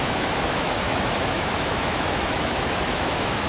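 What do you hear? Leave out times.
River rapids rushing over rock ledges.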